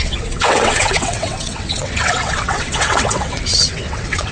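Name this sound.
water splashing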